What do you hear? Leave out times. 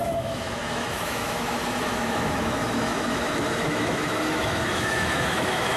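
Sotetsu electric commuter train running past at close range: a steady rumble of wheels on rail, with whining tones that slide in pitch.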